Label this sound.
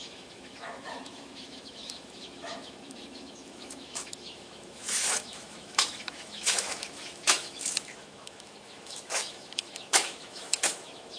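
birds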